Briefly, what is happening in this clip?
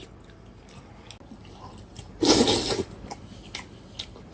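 Close-up mouth sounds of a person eating saucy braised beef: faint chewing and small wet clicks.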